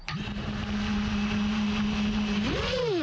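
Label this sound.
drone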